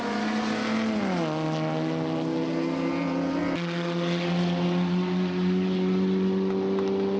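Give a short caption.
GT300 race car engines, Hyundai Genesis Coupes with a naturally aspirated 3.8 V6 and Veloster Ns with a 2.0 turbo four, running hard through corners. The engine note holds at high revs and drops in steps as they downshift.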